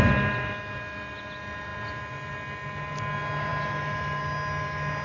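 Steady machinery hum with a high steady whine from the equipment of a concrete 3D house printer, the low hum growing stronger from about two and a half seconds in. A single thump comes just after the start.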